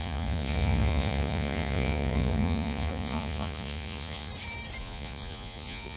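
Wet sanding a car's rear quarter panel by hand with 400-grit sandpaper on a sanding block: steady rubbing of wet abrasive over body filler and old paint.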